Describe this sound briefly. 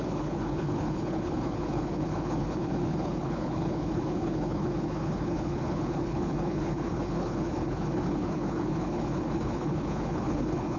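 Cabin noise of a Boeing 767-300ER airliner in flight, heard from a window seat just ahead of its GE CF6 turbofan engine: a steady low engine hum over a constant rushing hiss.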